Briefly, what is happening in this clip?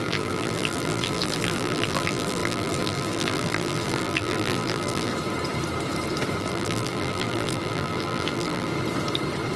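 Beer-battered walleye deep-frying in a small pot of oil on a canister camp stove: a steady sizzle full of small crackles.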